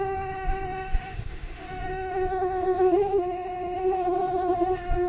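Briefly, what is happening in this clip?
Mosquito wing whine.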